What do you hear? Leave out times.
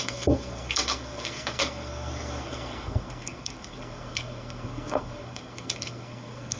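Crinkling and tearing of a coin-cell battery blister pack as the cells are pushed out of it.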